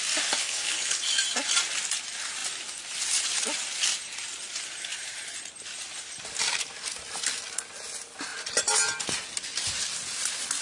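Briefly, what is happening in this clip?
Dry leaves and thin twigs rustling and crackling as hands push through a tangle of brittle branches, with a burst of louder crackling late on.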